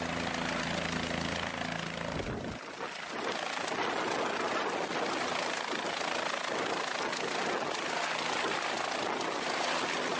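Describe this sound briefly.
Bell 407 helicopter's single turboshaft engine and main rotor running at high power.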